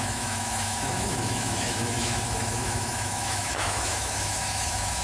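Compressed-air spray gun hissing steadily as it sprays paint, over a steady low hum. A short click about three and a half seconds in.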